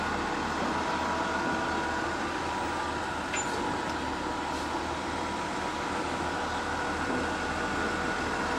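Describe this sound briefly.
Front-loader garbage truck (American LaFrance Condor chassis with a New Way Mammoth body) running steadily as it manoeuvres, with a steady high whine over the engine.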